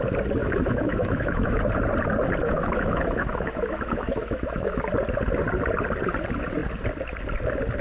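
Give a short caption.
Scuba regulator exhaust heard underwater: exhaled air bubbling and gurgling out in surges.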